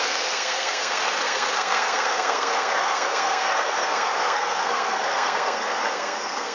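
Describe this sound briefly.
Gauge 1 live-steam model of a BR Standard 4MT locomotive running along its track with a rake of coaches, a steady mechanical rattle of the running train.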